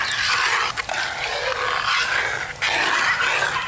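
A spoon stirring thick chicken broth in a cast-iron Dutch oven, scraping and sloshing in uneven swells, with a couple of light knocks against the pot.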